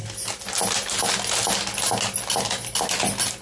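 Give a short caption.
Thin plastic sheet crinkling and crackling under hands and a wooden rolling pin as a soft date mixture is pressed and rolled flat: a dense run of small clicks.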